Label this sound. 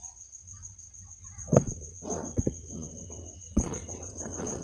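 insect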